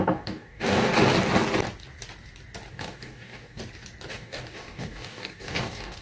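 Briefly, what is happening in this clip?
Plastic bag full of jigsaw puzzle pieces crinkling as it is handled and cut open with scissors.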